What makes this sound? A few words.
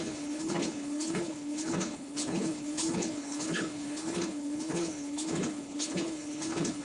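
treadmill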